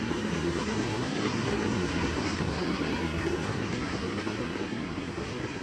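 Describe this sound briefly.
BNSF freight train's cars rolling past.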